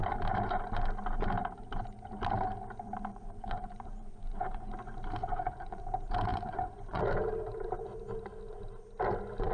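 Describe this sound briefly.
A bicycle ride recorded through an action camera's waterproof housing.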